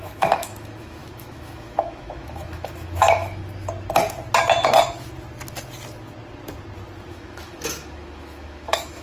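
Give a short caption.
Irregular metallic clinks and clatter as thin metal rods and a steel kitchen knife are handled and struck on a wooden block over an anvil; some strikes ring briefly.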